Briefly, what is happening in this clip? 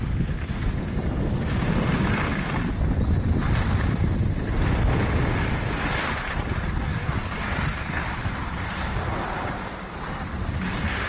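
Skis turning down a snow slope.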